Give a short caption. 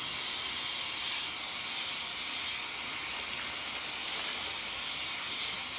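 Tap water running steadily from a bathroom faucet into a sink full of suds, splashing over a soapy sponge held and squeezed in the stream. The sound is a constant, even hiss of water.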